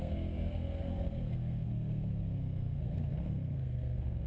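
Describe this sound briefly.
Motorcycle engine heard from on board, its revs rising and falling again and again as it accelerates and slows through a run of bends.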